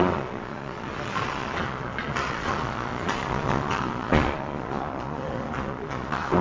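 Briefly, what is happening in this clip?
Hockey game in play.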